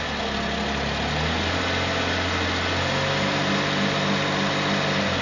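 Suzuki Kei engine running in gear, turning the bare front hub and brake disc, which slows to a stop. In the second half comes a rhythmic knocking, a "gon-gon", about three or four times a second under brake load. The mechanic takes it most likely for a failing driveshaft joint, with a ball joint also suspect.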